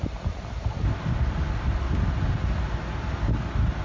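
Handling noise on the recording device's microphone: a low, uneven rumble with a couple of soft bumps as the device is moved and the palette is handled.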